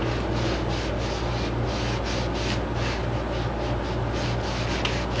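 A crumpled tissue dabbed and rubbed against textured watercolour paper in short repeated strokes, about two or three a second, with two small clicks near the end.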